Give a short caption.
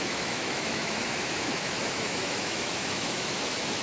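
Steady rush of a small waterfall pouring over rocks into a pool.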